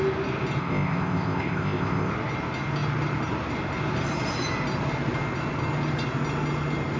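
Freight train of autorack cars rolling past at steady speed: steel wheels running on the rails with a continuous rumble, and a brief high squeal about halfway through.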